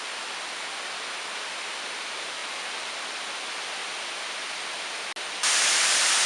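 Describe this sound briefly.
Waterfall pouring over a stone weir and splashing into the pool below: a steady rushing hiss.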